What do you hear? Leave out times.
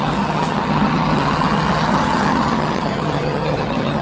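Road traffic.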